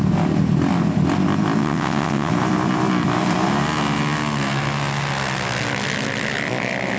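A pack of dirt-track motorcycles revving at the starting line, then accelerating away together about halfway through, their engine notes rising and falling.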